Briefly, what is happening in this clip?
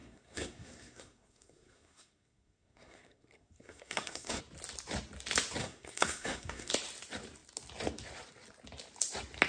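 Hands squishing, stretching and kneading glossy slime, giving a dense run of small wet crackles and pops. It comes in three spells with short pauses between.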